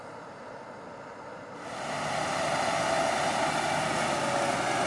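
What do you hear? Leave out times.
New Holland T7 tractor engines pulling loaded silage trailers.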